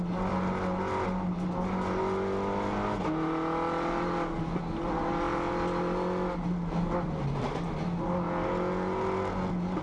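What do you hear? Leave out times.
Race car engine heard from inside the cockpit, driven hard uphill.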